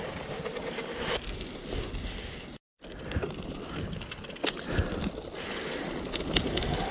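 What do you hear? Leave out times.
Bicycle tyres rolling over a gravel track, a rough crunching rattle with scattered sharp clicks.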